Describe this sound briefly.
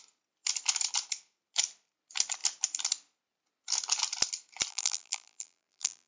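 A Pyraminx puzzle being speedsolved, its plastic pieces clicking and clacking in rapid bursts of turns with short pauses between them.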